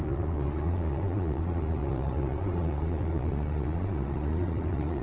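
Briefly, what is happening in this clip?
Manitou M50.4 rough-terrain forklift's diesel engine running.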